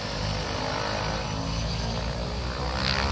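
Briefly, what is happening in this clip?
Air Tractor spray plane's turboprop engine running as the plane taxis, a steady high whine over the propeller's drone.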